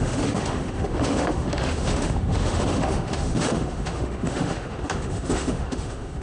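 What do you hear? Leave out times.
Mountain coaster cart running along its steel rail.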